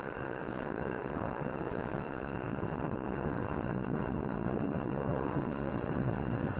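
Jet aircraft engines running out of sight at an airport: a steady deep engine noise with a thin high whine over it, growing a little louder in the second half.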